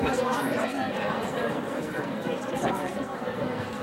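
Many people talking at once in a steady murmur of overlapping voices, with no single voice standing out.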